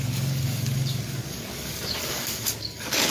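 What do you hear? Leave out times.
Plastic sack rustling and crinkling as hands work inside it.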